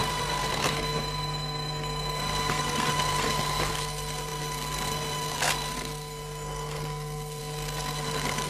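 Electromagnetic interference from a wifi router picked up by a phone pickup coil: a steady static hiss with several fixed whining tones layered over it. Two short clicks cut through, one about half a second in and another about five seconds in.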